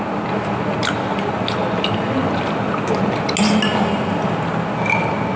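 Wet chewing of instant noodles, with a few sharp clinks of a metal spoon and fork against a glass bowl, the loudest about three and a half seconds in and one ringing briefly near the end.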